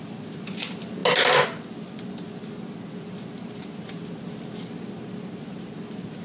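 Metal scissors clicking and clattering as they are handled on the table: a couple of sharp clicks about half a second in, then a brief loud clatter, followed by a few faint ticks.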